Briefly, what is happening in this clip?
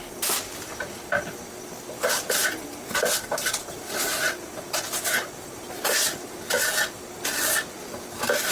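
Kitchen knife chopping on a wooden cutting board.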